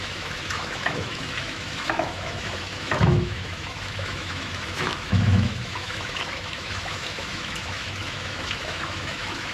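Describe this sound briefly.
Water from a small pond spout splashing steadily into a koi pond, with a faint steady hum underneath.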